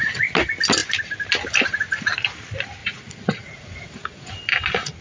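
Bangles clicking against each other and against the plate as hands knead a soft biscuit dough, in irregular sharp taps.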